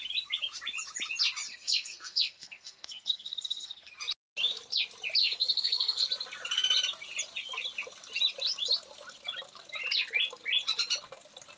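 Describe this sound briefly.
Many small songbirds chirping and calling together, quick sharp high calls overlapping one another.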